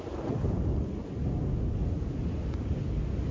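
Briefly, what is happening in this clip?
Storm wind gusting hard with heavy rain, the gusts buffeting the microphone in a loud, low rush that rises and falls.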